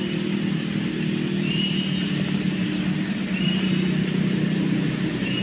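Steady low hum of a running motor, with a short high-pitched chirp repeating about every two seconds.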